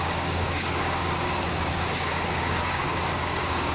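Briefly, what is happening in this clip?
Borewell drilling rig running steadily and loud during 6.5-inch bore drilling: a heavy engine drone under a constant noisy rush of drilling.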